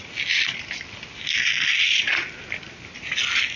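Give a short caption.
Dry basil seed heads crackling and rustling as they are stripped from the stalk and crumbled between the fingers, in several short bursts.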